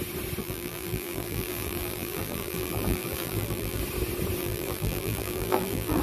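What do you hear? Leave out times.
1960 Kelvinator W70M top-loading washer in spin, motor and basket running with a steady hum over a low rumble. The load has been rebalanced and now spins smoothly.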